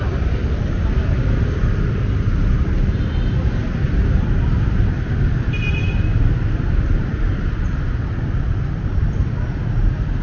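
Busy city street ambience: a steady low rumble of passing traffic, with a short high chirp about five and a half seconds in.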